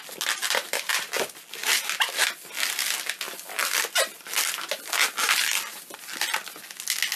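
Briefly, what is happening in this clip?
A long latex modelling balloon being twisted and handled: a busy run of short rubbing and squeaking sounds as bubbles are twisted and locked together.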